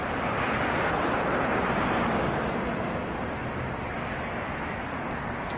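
A vehicle passing on the road, its tyre and engine noise swelling to a peak about one and a half seconds in and then fading, over a steady background of street noise.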